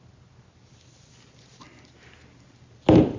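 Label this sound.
airbrush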